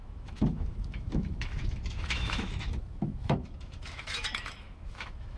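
Steel bed frame rails being picked up and handled, clanking and rattling: two sharp knocks about three seconds apart, with metallic jingling in between.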